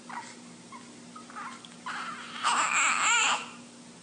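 Newborn baby fussing with short whimpers, breaking into a louder, wavering cry about two-thirds of the way through.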